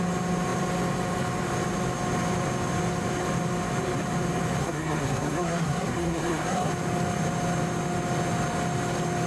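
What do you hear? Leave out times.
Cabin noise inside a Boeing 717-200 taxiing: its rear-mounted Rolls-Royce BR715 turbofans run at low power, giving a steady hum with a constant mid-pitched whine over an even rush of air.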